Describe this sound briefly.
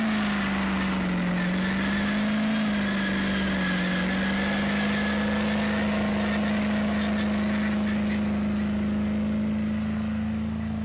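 Ford Super Duty pickup's engine held at high revs through a long burnout.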